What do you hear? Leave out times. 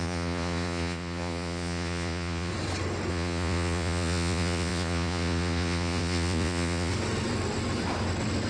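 Freight train cars, autoracks among them, rolling past on the rails with a continuous wheel rumble and occasional clicks, over a steady low hum.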